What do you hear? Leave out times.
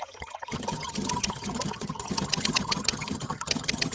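Red wine poured into a wine glass.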